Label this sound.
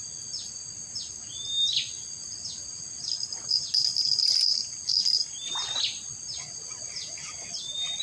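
insects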